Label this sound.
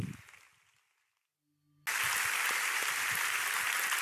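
crowd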